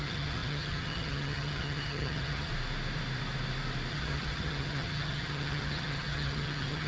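Steady road noise of a car on the move: tyre and wind noise with a low engine hum underneath, even throughout.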